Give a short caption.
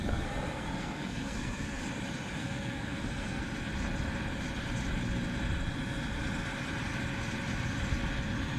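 Vario MD600N model helicopter's small gas turbine running with its rotor turning: a steady whine over a hiss.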